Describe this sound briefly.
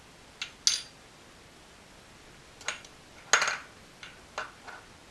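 A metal spoon clinking and tapping against a small ceramic bowl and cup, about seven short separate clinks.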